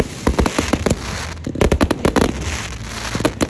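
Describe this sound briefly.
Fireworks going off.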